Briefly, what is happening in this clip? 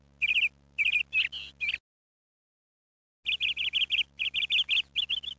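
Looped recording of birdsong laid in as a background track: a run of high chirps and short whistled calls over a faint steady hum.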